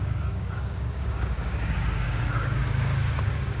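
A steady low rumble of road traffic that eases off near the end.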